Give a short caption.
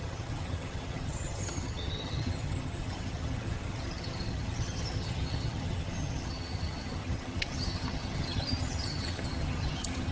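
Songbirds calling, with short chirps and whistles scattered throughout, over a steady low outdoor rumble.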